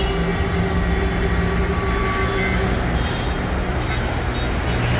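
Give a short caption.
Dense city road traffic: a steady rumble of engines and tyres.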